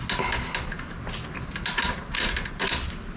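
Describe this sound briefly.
Metal hand tools and loose bolts clinking and tapping against the steel hub and suspension parts, in scattered sharp clicks with a few quick runs of clicks.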